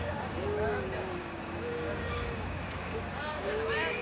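Distressed human voices crying and wailing in long rising-and-falling cries, over a steady low rumble of vehicles.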